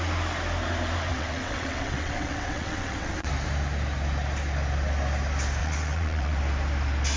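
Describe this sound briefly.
Diesel engines of heavy articulated lorries, DAF and Scania tractor units hauling refrigerated trailers, running as they pull slowly past: a deep, steady rumble. The pitch of the rumble shifts abruptly a few times as one truck gives way to the next.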